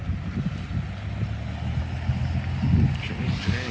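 Road traffic at a signalled intersection: a steady low engine rumble, with tyre hiss rising near the end as a vehicle approaches.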